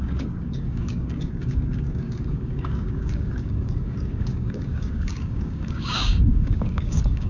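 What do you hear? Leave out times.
Water sloshing and gurgling against a kayak's hull over a steady low rumble.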